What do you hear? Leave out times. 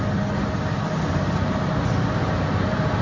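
Blue sleeper coaches of the Hokutosei rolling slowly past at a platform.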